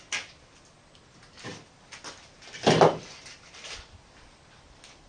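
Handling noises from unpacking wrapped bike parts: scattered light clicks and rustles, with one louder rustling scrape about two and a half seconds in.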